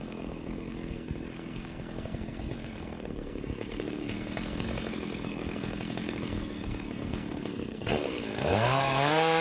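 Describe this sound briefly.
Stihl MS 382 two-stroke chainsaw working a mahogany branch.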